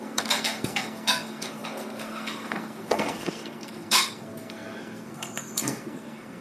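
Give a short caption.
Plastic toy dishes and cups clattering and knocking together in a quick run of clacks.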